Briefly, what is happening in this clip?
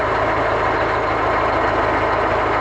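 Scania truck's diesel engine running steadily at idle to drive the hydraulic loader crane, with a few brief knocks.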